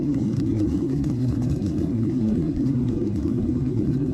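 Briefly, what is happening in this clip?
Steady, deep drone of jet engines and rushing air heard inside the cabin of a jet airliner climbing out after take-off.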